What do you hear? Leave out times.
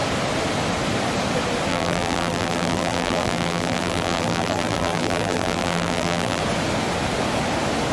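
Steady rush of white water pouring over a river dam's spillway, an even, unbroken wash of noise.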